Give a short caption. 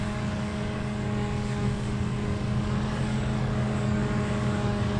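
Claas Lexion 8900 combine harvester working under load in grain: a steady engine drone at an even pitch mixed with the rushing noise of the threshing machinery.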